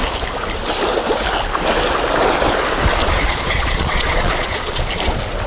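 Gusty wind buffeting the microphone, over choppy lake water lapping against a rocky shore.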